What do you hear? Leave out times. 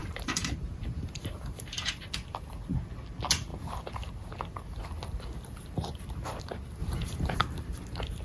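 Cavalier King Charles Spaniel mother licking her newborn puppy: faint, irregular wet licking and mouth-smacking clicks.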